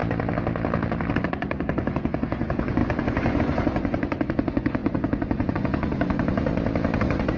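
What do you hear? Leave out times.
Two-bladed helicopter flying low overhead.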